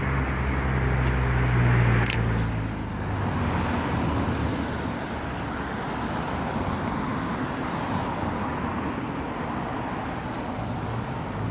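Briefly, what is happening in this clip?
Town road traffic heard from a moving bicycle: cars driving past with steady tyre and road noise, their engines rising in pitch a few times as they pull away.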